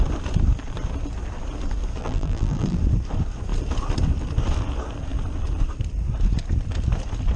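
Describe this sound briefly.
Mountain bike riding fast down a rough dirt forest trail: a continuous clatter and rattle of the tyres, frame and drivetrain over roots and stones, over a heavy low rumble, picked up by a camera riding on the bike or rider.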